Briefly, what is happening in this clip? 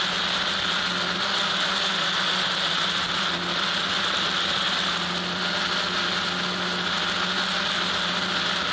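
Steady buzz of an FPV model aircraft's motor and propeller, picked up by its onboard camera, holding one pitch with a constant hiss over it.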